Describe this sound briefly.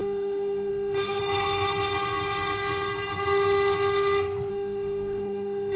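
UG-6090 small CNC engraving router's spindle running with a steady high whine while its bit carves a design into a board.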